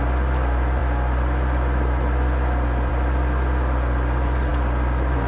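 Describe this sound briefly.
Bobcat skid steer loader's engine running steadily.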